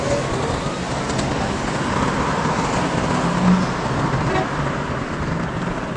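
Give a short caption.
City road traffic in the rain.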